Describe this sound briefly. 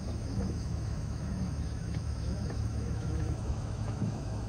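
Open-air ambience of insects chirring steadily, over a low steady rumble and a few faint clicks.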